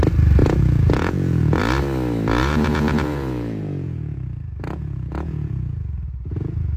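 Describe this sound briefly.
Honda Twister's single-cylinder 250 cc engine revved hard and held on the rev limiter, the exhaust note chopped by repeated sharp cuts and crackles as the limiter bites.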